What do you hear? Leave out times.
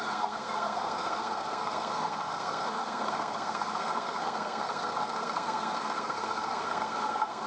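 Bridgeport M-head milling machine running.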